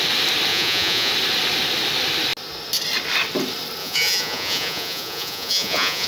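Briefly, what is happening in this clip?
Broken vermicelli hits hot oil in a pot with a loud burst of sizzling, which settles into a steady sizzle.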